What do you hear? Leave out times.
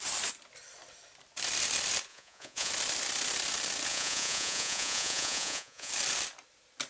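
Lego Technic snowmobile model's plastic gear mechanism running in repeated bursts with a rapid rattling clatter.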